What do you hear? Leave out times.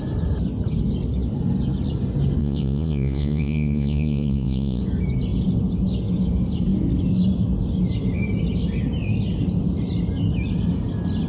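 Vegetable slices deep-frying in a pan of hot oil: a steady crackle of small pops, over a low steady hum.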